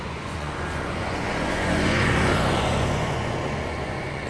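A motor vehicle driving past: engine and road noise swell to a peak about two seconds in, then fade away.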